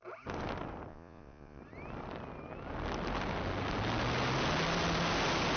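Electric motor and propeller of an E-flite Cessna 150 Carbon-Z RC plane spinning up on the runway. A faint whine rises in pitch about two seconds in, then from about three seconds in the propeller and the rush of air over the wing-mounted camera grow louder and steadier, with the motor's pitch climbing.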